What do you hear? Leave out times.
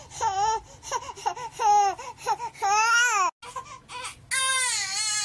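A baby crying.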